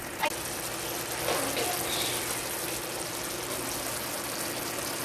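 Fish steaks in tomato sauce simmering in a frying pan: a soft, steady bubbling hiss, with a faint click about half a second in.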